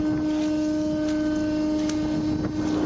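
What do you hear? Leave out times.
A loud, steady machine hum at one unchanging pitch, over a rough background drone, with a few scattered knocks and clatters.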